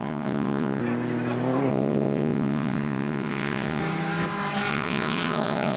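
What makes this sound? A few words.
race car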